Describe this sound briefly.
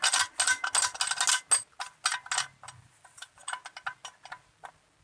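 Steel transmission gears and shift parts in an open motorcycle gearbox clicking and clattering as they are turned and shifted between gears by hand.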